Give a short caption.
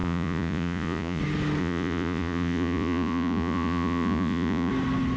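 Polaris Slingshot engine under hard driving, its pitch climbing under acceleration and dropping off again several times.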